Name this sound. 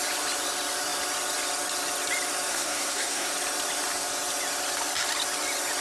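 griddle sizzle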